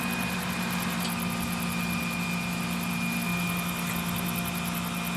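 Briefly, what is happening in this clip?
Fuel tanker truck's pump running at a steady hum while pressure-refuelling a helicopter, with fuel going through the hose at about 55 psi.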